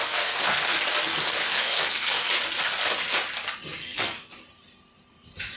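Plastic bag crinkling and rustling as it is handled, stopping about four seconds in, followed by one brief rustle near the end.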